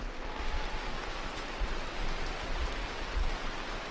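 Steady rain falling on a caravan's fabric awning, an even hiss with an uneven low rumble underneath.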